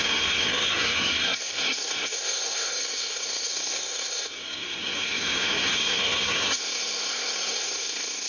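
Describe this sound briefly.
Pneumatic air wrench running in a long series of bursts, driving the jacking studs to push the seal housing off the compressor's air end.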